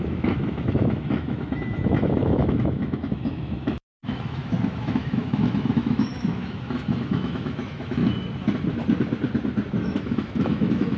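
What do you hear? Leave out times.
Steady rumble of vehicles on the move, the car carrying the camera and the motorcycles in the procession ahead.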